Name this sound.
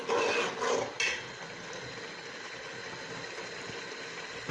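ladle stirring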